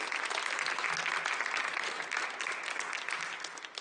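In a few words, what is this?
applause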